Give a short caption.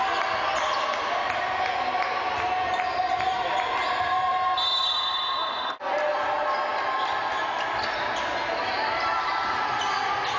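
Indoor basketball game sound: steady crowd noise in a large hall with a basketball being bounced.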